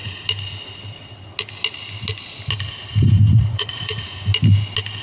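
Sparse, sharp drumstick strikes on a small cymbal mounted over a snare drum, each hit leaving a short metallic ring, in an uneven rhythm with a pause about half a second in. A soft low rumble comes a little past the middle.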